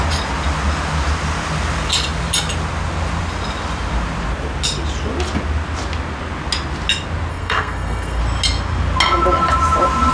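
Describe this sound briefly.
Kitchen sounds of eggs frying in a pan on a gas stove, with scattered clinks and knocks of dishes and utensils.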